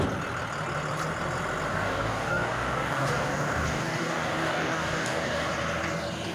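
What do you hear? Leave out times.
Tipper truck's diesel engine running steadily at idle.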